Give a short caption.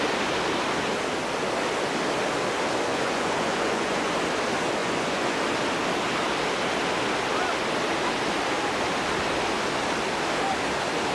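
Whitewater of Railroad Rapid on the New River rushing steadily.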